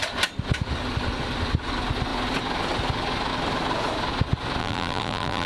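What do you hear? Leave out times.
Mitsubishi Fuso Canter truck's engine idling steadily, heard from inside the cab.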